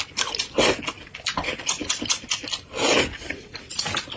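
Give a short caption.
Close-miked eating sounds: a man chewing and slurping slices of fish in broth and rice, with many quick wet mouth clicks and smacks.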